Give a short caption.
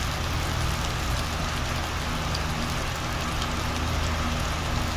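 Floured chicken fingers frying in hot oil in a small electric cooker pot.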